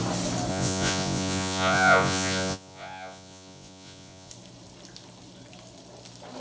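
Asparagus spears sizzling and crackling in oil in a frying pan, cut off suddenly about three seconds in, leaving only a faint low hum. A short rising-and-falling whine sounds about two seconds in.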